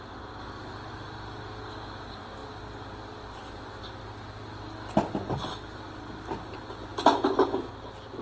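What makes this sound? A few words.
metal hardware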